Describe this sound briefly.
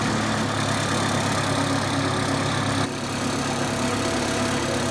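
Wood-Mizer LT40 band sawmill's engine running steadily.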